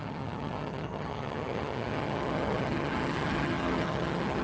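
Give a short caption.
Freightliner Class 66 diesel locomotive hauling an intermodal container train through the station. As it approaches there is a steady rumble with high ringing tones.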